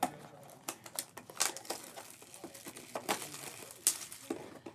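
Plastic wrapping being torn and crinkled off a sealed trading card box: an irregular run of crackles and snaps, a few sharper ones standing out.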